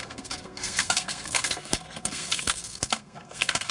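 Steel tape measure being handled in a floor storage compartment: a rapid, irregular string of light metallic clicks and clinks as the blade rattles against the compartment, with a sharper knock about two seconds in.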